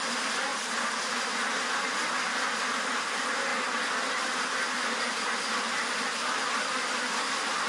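Steady, hiss-like din of a crowded duck shed, the massed calls of many ducks blending into one even noise.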